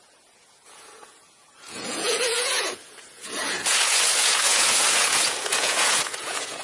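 Tent fabric rustling and rasping as it is handled, in two stretches: a short one about two seconds in, then a longer, louder one of about three seconds from about halfway.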